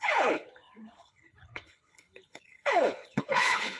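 Animal cries: two loud calls that fall steeply in pitch, each about half a second long, one near the start and one about three seconds in, the second followed at once by a shorter cry.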